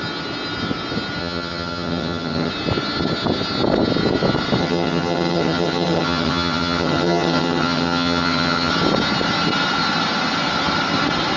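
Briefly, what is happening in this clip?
SNCF BB 26000 electric locomotive hauling Corail coaches past at low speed, with a steady high whine from the locomotive. Irregular knocks and clanks from the wheels on the track grow louder as the locomotive and first coaches go by.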